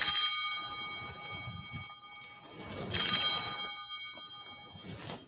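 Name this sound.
altar bell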